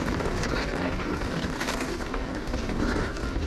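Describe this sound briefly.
Mountain bike rolling fast down a loose dirt and gravel trail: tyre noise and a constant rattle of the bike with many small knocks over the bumps, plus low rumble on the microphone.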